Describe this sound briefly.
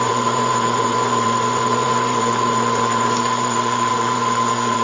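Metal lathe running steadily, its motor and gear train giving a constant whine, during single-point threading of a rifle barrel's muzzle.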